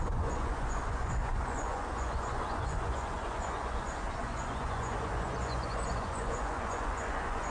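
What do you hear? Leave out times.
Countryside ambience: a high, fast, evenly repeating chirping carries on throughout over a low rumble.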